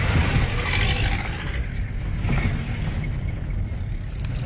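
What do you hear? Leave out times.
Inside a vehicle driving on a rough dirt road: a steady low rumble of engine and tyres on the unpaved surface, with the cabin shaking over the bumps.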